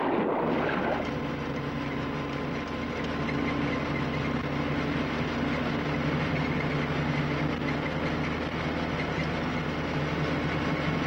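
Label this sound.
ocean waves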